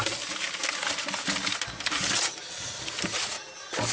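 Sheets of newspaper rustling and crinkling as they are laid down and smoothed flat by hand as cage lining, with a louder crackle near the end.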